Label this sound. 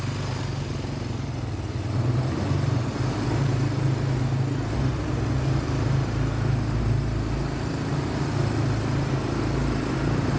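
ATV engine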